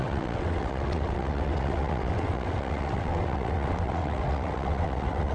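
Steady low rumble of outdoor town ambience with no single event standing out, and a few faint ticks.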